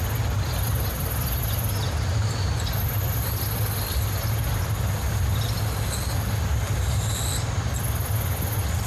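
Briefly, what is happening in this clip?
Rural outdoor ambience.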